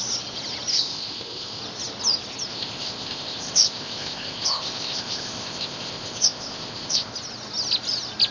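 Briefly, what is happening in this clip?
Small birds chirping.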